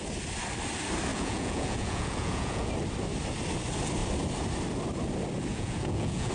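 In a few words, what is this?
ocean waves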